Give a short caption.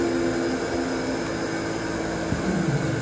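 Phone being picked up and turned: a few light clicks and knocks late on, over a faint steady hum.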